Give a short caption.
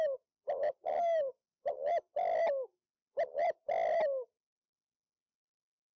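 Spotted dove (tekukur) cooing, a bird-lure call: loud, repeated short coos in phrases.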